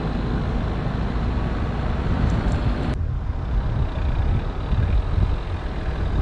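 Wind rushing over the microphone of a moving vehicle, with road and engine rumble that is heaviest and most uneven at the low end. The higher part of the hiss drops abruptly about two and a half seconds in.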